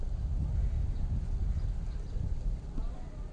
Marina Dorcol, (Dorcol port, atmosphere) Belgrade - Marina Dorcol, Belgrade